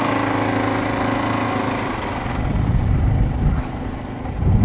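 Kawasaki KLR650's single-cylinder engine running with a steady note for about two seconds as the bike sets off. Then uneven low rumbling takes over and swells near the end, typical of wind buffeting a helmet camera's microphone once the bike is under way.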